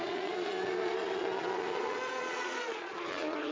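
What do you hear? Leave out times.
Several Micro 600 sprint cars racing on a dirt oval, their 600 cc motorcycle engines running at high revs, the pitch rising and falling as they lift for the turns and accelerate down the straights. Cars pass close by.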